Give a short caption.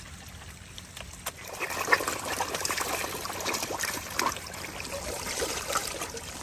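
Pond-side water trickling and pouring.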